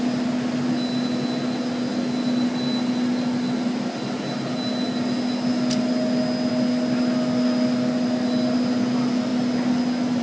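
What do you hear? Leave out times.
Automatic UV roller-coating line running: a steady machine hum of conveyor drives, roller coater and cooling fans, with a few constant tones.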